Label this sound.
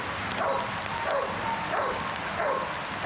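dog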